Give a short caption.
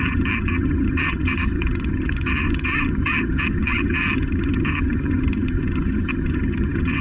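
Wind and road noise on a bicycle-mounted camera while riding on a paved road: a steady low rumble with frequent uneven bursts of higher-pitched noise.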